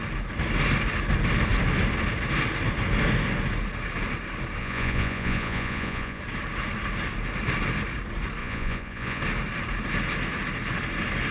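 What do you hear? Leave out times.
Strong mountain wind blowing over the camera's microphone: a steady rushing noise that swells and eases in uneven gusts.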